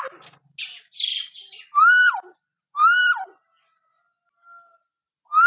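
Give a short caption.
Hill myna calling.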